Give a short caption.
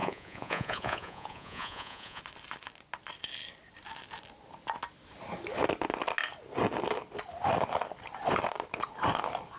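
Small hard mini candies being crunched and chewed close to the microphone: irregular sharp cracks and clicks.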